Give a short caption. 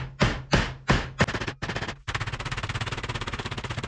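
A mallet striking the edge of a clamped sheet of sheet metal to bend it over the bench edge.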